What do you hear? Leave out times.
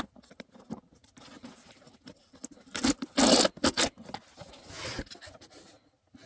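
Cardboard shipping box being handled and opened: irregular scraping, rustling and tapping of cardboard.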